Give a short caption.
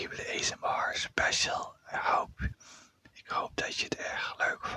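Whispered overtone singing: breathy voiced phrases in which the mouth shape sweeps a whistle-like overtone up and down.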